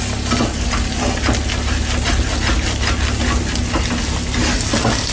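Thick chicken pot pie filling popping and sputtering faintly in the pan on residual heat after the gas is turned off, as a scatter of small irregular ticks over a low steady hum.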